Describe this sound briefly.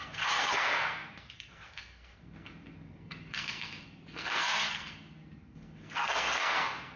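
A steady low hum with faint metal clinks as the shashka blade is handled.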